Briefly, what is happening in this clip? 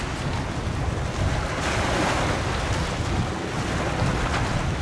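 Choppy waves breaking and washing against a concrete boat ramp and seawall, with steady wind buffeting the microphone.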